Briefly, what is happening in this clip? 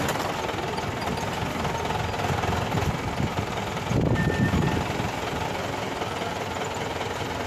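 Vehicle engine idling, heard from inside the cabin while the vehicle waits at a toll booth.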